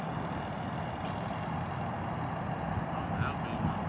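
Steady low engine rumble, like an idling vehicle or machinery, with faint distant voices near the end.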